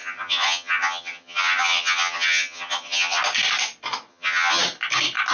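Typing on an HK GK61 60% mechanical keyboard: a fast run of keystroke clicks, with short pauses about one and three and a half seconds in.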